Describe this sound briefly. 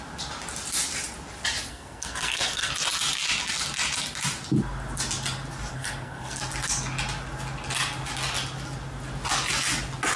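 Hand-crafting noises on cardboard and paper: irregular rustling and crinkling with light clicks, in short bursts.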